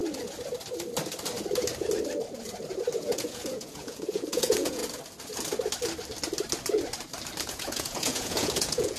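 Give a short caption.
Domestic pigeons cooing on and off, several birds overlapping, with a few short rushes of wing flapping.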